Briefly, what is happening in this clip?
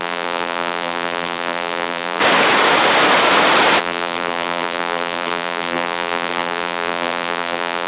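Steady rush of river rapids in a gorge, an even, continuous roar of water.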